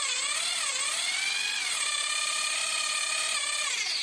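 Electric hand drill whining as it drills out a pop rivet on a racing exhaust muffler. The motor speed wavers up and down, rises and holds steady from about one and a half seconds in, then dips near the end.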